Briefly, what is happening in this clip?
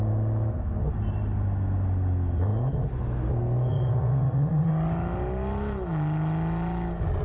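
BMW M340i's B58 3.0-litre turbocharged straight-six, breathing through a Milltek downpipe and full exhaust system, pulling hard through the gears: the revs climb and drop sharply at each upshift several times.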